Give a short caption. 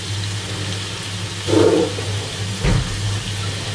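Potato pieces frying in oil in a nonstick pan: a steady sizzle over a low hum, broken by a few short knocks and scrapes of the wooden spatula.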